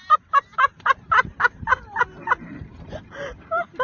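A man laughing hard: a quick run of short ha-ha-ha bursts, about four or five a second, for two and a half seconds, then a few more laughs near the end.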